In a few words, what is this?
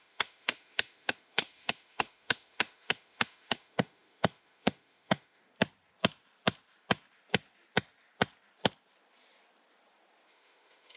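tool strikes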